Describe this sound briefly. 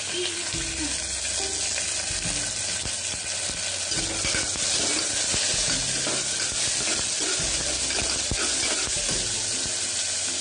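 Sliced onions sizzling as they fry in hot oil in a pressure cooker, stirred with a spoon that scrapes and knocks against the pot now and then.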